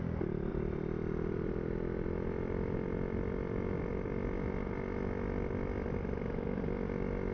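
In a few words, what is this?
motorcycle engine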